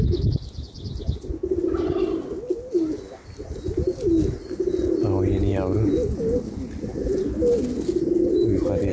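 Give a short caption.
Domestic pigeons cooing, many calls overlapping throughout.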